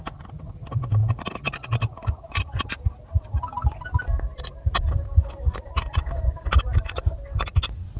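Scattered light clicks and scraping of a T45 Torx key and socket working on the bolts of an EGR valve assembly, with the metal parts being handled, over a low rumble.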